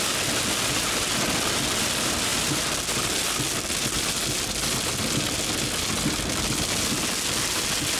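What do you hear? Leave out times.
Heavy thunderstorm rain falling steadily, a dense unbroken hiss of drops hitting the ground and surfaces.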